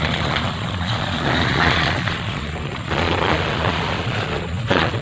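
Rustling and brushing of bamboo leaves and thin stalks as someone pushes through a young hia bamboo clump, with a few crackles and a sharp knock near the end.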